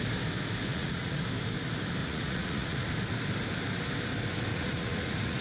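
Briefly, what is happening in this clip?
Bombardier Global 6000 business jet running its Rolls-Royce BR710 turbofans on the ground: a steady jet roar with a faint whine that slowly rises in pitch.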